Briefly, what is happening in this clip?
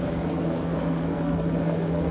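A steady low hum with a hiss over it, even throughout.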